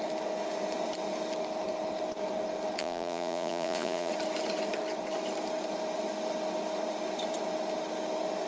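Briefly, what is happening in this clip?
A metal spatula scraping and knocking in a clay pot as fried rice is stirred, with scattered clicks and a few sharper knocks, over a steady hum.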